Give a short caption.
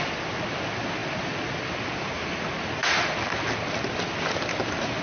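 Sharp clicks and snaps of vine lashing being worked and tucked tight around a wooden pole.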